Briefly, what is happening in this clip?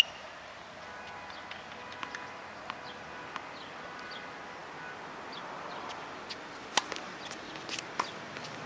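Tennis ball pops sharply off rackets and bounces on a hard court, with scattered footsteps.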